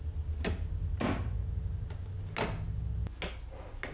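Hard plastic knocks as the upper section of a Litter Champ litter-disposal pail is fitted down onto its base: four sharp knocks, the loudest about a second in, over a low steady hum.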